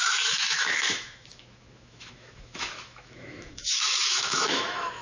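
An apple-shaped plastic apple juice bottle bitten twice, once at the start and again about four seconds in. Each bite gives a crisp, crackling crunch; the bottle is made to sound like biting into an apple.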